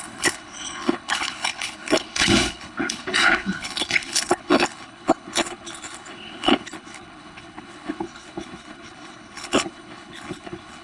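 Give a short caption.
Trading cards and their plastic and paper packaging being handled, with crinkling and tearing rustles in repeated bursts.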